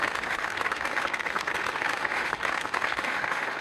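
Audience applauding steadily, many hands clapping together in a continuous patter.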